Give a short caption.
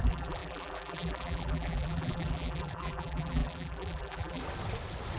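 Steady rush of flowing river water, with wind gusting on the microphone.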